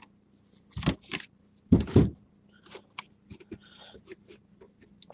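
Sealed, shrink-wrapped 2016 Immaculate Football card boxes being handled: plastic wrap crinkling and rustling, with two loud thumps about one and a half seconds in as a box is set down on the table.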